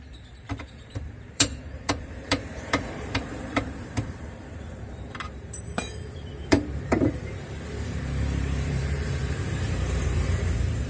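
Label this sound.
socket wrench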